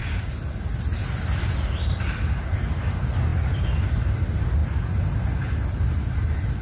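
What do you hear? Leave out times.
Outdoor rural ambience: a steady high-pitched insect drone.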